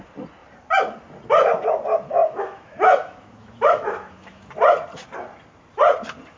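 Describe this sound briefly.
Saarloos wolfdog puppies yipping and barking: short, high calls in quick runs and single yaps, repeated all through.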